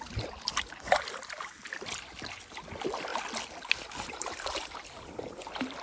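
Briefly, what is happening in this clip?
Double-bladed paddles dipping into calm lake water from inflatable packrafts: faint, irregular small splashes and drips, with light knocks against the rafts.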